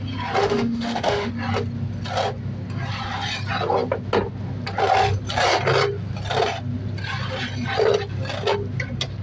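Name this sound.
spatula scraping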